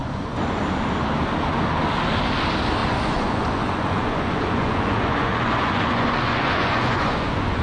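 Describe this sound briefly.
Road traffic on a city street: a steady wash of tyre and engine noise that swells several times as vehicles pass.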